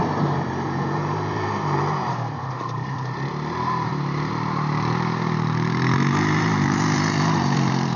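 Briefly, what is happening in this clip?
Four-wheeler (ATV) engine running as it is ridden in circles on a frozen pond, its pitch rising and falling over and over as the throttle is opened and eased.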